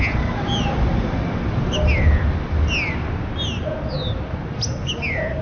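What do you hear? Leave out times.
Green-winged saltator (trinca-ferro) calling.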